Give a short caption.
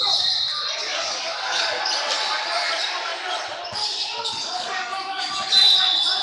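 Basketball play on a hardwood gym floor: the ball bouncing, sneakers squeaking in short high squeals several times, and voices of players and spectators calling out, all echoing in a large hall.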